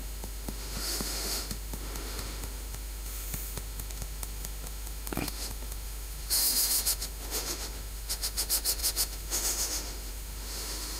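Ground nutmeg shaken from its container over soup: two short runs of quick shakes a little past the middle, with softer rustling between and a low steady hum.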